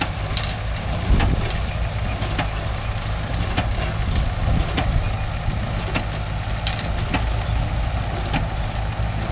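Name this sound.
hay baler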